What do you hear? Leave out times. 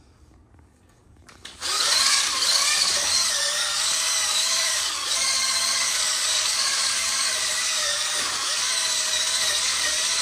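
Power drill spinning a fine-grit sanding disc against floor tile, its motor whining in four runs.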